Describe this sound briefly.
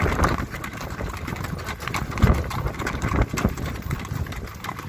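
Clip-clop of the hooves of a pair of horses drawing a carriage along a dirt track, a steady run of hoof strikes over the rolling noise of the carriage.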